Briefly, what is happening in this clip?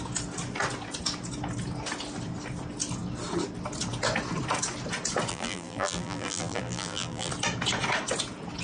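People eating biryani with their hands: wet chewing and lip-smacking, a steady run of short smacks and clicks over a low, even hum.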